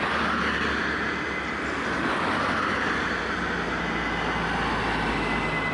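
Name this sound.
siren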